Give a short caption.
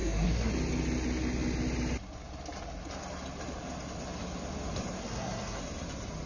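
Mahindra 595 Turbo tractor's diesel engine running under load, hauling a loaded tipper trailer of earth and stones. Its note changes abruptly several times.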